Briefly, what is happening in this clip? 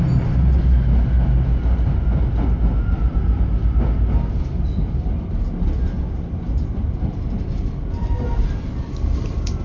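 Class 156 Super Sprinter diesel multiple unit heard from inside the passenger saloon: its underfloor Cummins diesel engine running under power as the train pulls away, a steady hum.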